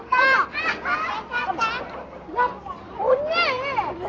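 Young children talking and calling out at play, their high-pitched voices in quick, broken phrases.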